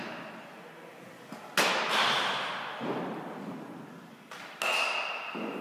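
Sharp pops of baseballs smacking into leather gloves, a few times. Each pop rings out with a long echo off the gymnasium walls.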